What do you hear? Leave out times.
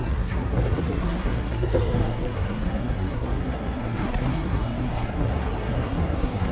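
Road traffic on a city street, cars and heavier vehicles passing.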